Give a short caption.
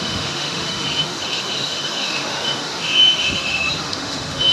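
Heavy rain pouring onto a wet road, with wind gusting on the microphone.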